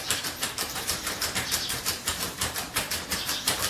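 A front-door knob being jiggled and rattled by hand: a quick run of metallic clicks, several a second.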